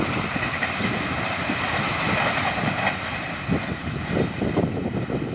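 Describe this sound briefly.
Green Line Express passenger train passing at high speed.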